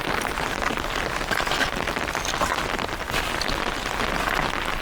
river Drava, Loka - walking, excavated gravel
rain drops, umbrella, flow of river water